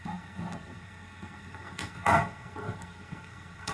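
Plastic K'nex rods and connectors being handled and snapped together: a few soft taps, then a pair of sharp clicks about two seconds in, the second the loudest, and one more click near the end.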